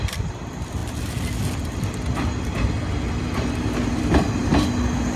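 JR East 583 series electric train pulling slowly into the station: a steady rumble that grows as it draws nearer, with wheel clacks over rail joints, two sharp ones about four and four and a half seconds in. A steady low hum joins about one and a half seconds in.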